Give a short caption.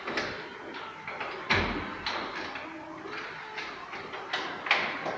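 Caterwil GTS3 tracked stair-climbing wheelchair going down a flight of stairs, with irregular clunks and knocks as it comes down.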